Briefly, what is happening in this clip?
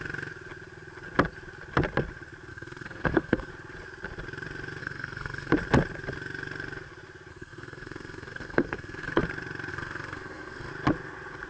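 Dirt bike engine running at a fairly steady pitch while riding a rough dirt trail.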